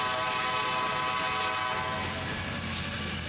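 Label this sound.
train horn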